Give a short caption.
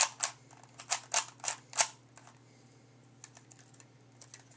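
Plastic Rubik's Cube turned rapidly by hand during a timed solve.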